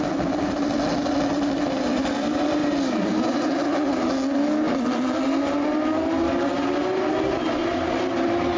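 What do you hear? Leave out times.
A field of Porsche 911 GT3 Cup race cars pulling away on a formation lap, many flat-six engines running at low revs together with their pitches wavering up and down.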